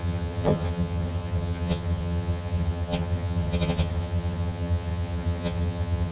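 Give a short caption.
Computer mouse button clicks.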